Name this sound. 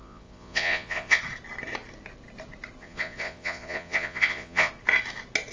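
puzzle box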